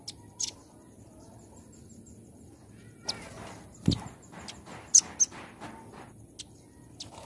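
A caged velvet-fronted nuthatch gives two short, sharp high chirps, then flutters about the cage with wing flaps. There is a loud thump about three and a half seconds in, as it lands or knocks against the cage, followed by a few more sharp chirps.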